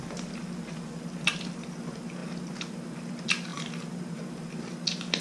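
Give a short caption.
A man eating a stewed chicken foot held in his hand.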